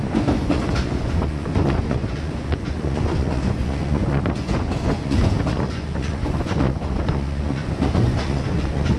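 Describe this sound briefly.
JR West 105 series electric train running at speed, heard from inside the car: a steady rumble of wheels on rail with the clickety-clack of rail joints.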